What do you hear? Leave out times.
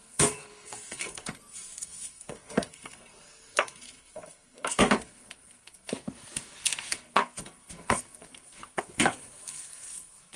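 Metal hand tools clinking and knocking against the metal housing of a Hilti TE1000-AVR demolition hammer as a stuck socket is worked loose with a screwdriver. Irregular sharp clinks.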